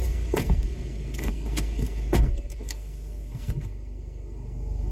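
A few sharp clicks and knocks inside a car cabin, the loudest about two and a half seconds in, over a low steady rumble.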